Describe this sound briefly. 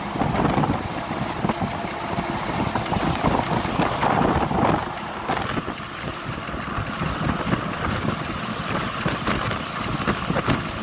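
Wind rushing and buffeting against the microphone at the open window of a moving vehicle, with the vehicle's road noise underneath; it comes and goes in uneven gusts.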